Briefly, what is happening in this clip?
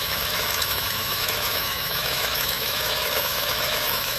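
Ukoke cordless electric garden tiller running with its tines churning through soil: a steady motor whine that wavers in pitch as the tines bite into the dirt, with occasional clicks.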